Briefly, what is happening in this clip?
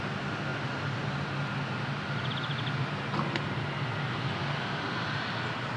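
Outdoor golf-course ambience. First a steady low engine-like drone with a slowly rising tone, one sharp knock and a quick run of six sharp clicks.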